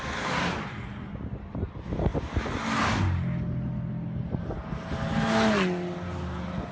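Tuned VW Golf MKV GTI, its turbocharged four-cylinder running APR Stage 3+ with a full APR exhaust, driving hard past on the track. The sound swells with rushing noise several times, loudest about five and a half seconds in, where the engine note drops in pitch as the car goes by.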